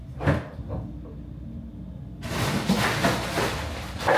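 Refrigerator door being pulled open, followed by a couple of seconds of rustling and rattling from inside and a sharp knock near the end, the loudest sound. A soft knock comes about half a second in.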